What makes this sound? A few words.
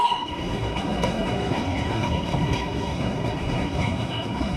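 steam train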